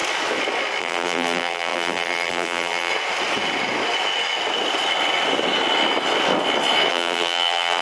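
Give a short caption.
Tractor engine running steadily as it tows a fishing boat up the beach on a rope, with men's voices and breaking surf mixed in.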